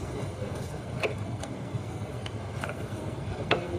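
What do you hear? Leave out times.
A few light metallic clinks and taps as steel bolts are handled and fitted into a wooden chair frame.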